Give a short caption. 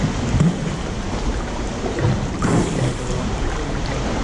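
Seawater sloshing and lapping against a camera held half-submerged at the waterline, with a few small splashes.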